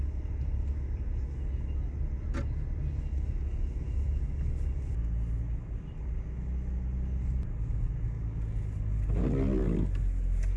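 Car driving, with a steady, loud low engine and road rumble. A sharp knock comes about two seconds in, and a brief wavering pitched sound about nine and a half seconds in.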